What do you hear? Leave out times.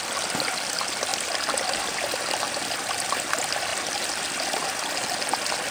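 Steady rushing water sound, like a running stream.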